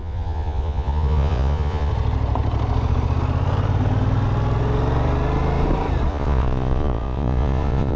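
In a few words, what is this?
motorcycle engine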